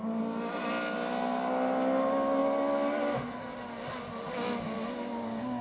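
Rally car engine approaching at high revs, its note held and easing slightly down, then dropping about three seconds in with a few sharp cracks as the driver lifts off, before climbing again near the end.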